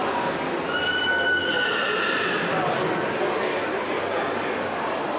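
A horse whinnying once, a high call of about a second and a half, over the steady chatter of a crowd.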